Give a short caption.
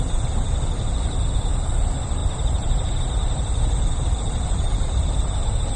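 Crickets and other autumn night insects trilling in a steady, unbroken chorus, over a low steady rumble.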